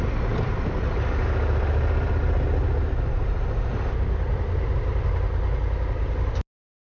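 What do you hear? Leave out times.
Motorcycle being ridden along a road.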